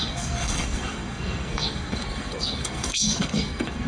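A few short, high bird chirps scattered over a low steady background hum, the sharpest and loudest about three seconds in.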